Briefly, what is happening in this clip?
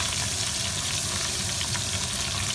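Mixed seafood (squid rings, baby octopus, prawns and lobster) sizzling steadily as it fries in hot oil in a non-stick pot, with a spatula stirring and scraping it now and then.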